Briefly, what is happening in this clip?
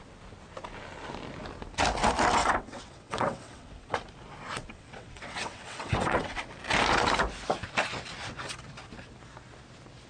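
Close-miked handling of paper and journaling supplies on a desk: irregular paper rustling with small taps and clicks as items are picked up and set down.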